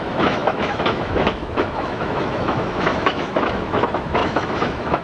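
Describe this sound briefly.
Narrow-gauge railway carriage running along the track, its wheels clattering over the rail joints in a steady, continuous rattle, heard from an open carriage window.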